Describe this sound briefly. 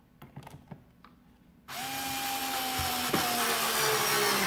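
Plastic parts and hoses knocking and clicking as they are fitted into a coffee machine's frame.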